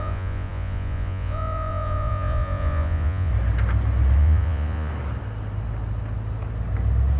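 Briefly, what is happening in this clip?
Pickup truck with a front-mounted snowplow working, its engine a steady low rumble that rises and falls as it pushes snow.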